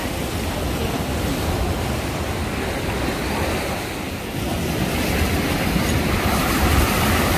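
Sea waves washing and breaking against shoreline rocks, with wind rumbling on the microphone; the surf gets a little louder about halfway through.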